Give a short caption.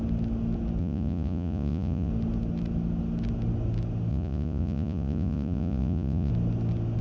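Cessna 310Q's two six-cylinder piston engines and propellers droning steadily, heard inside the cockpit.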